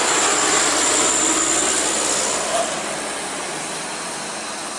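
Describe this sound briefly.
Diesel engines of heavy cargo trucks running as they drive slowly round a bend, a steady drone with a hiss that swells and fades as trucks pass.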